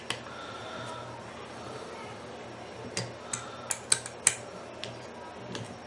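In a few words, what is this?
allen key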